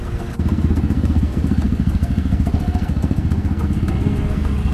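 Motorcycle engine running close by, a fast, even low rumble of engine pulses that comes in suddenly about half a second in.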